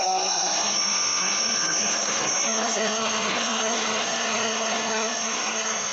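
Sun Joe 9-amp electric garden tiller running under load, its motor whining steadily as the steel tines churn through loose soil, growing a little quieter near the end.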